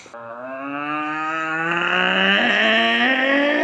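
A person's voice holding one long note that starts a moment in and slowly rises in pitch.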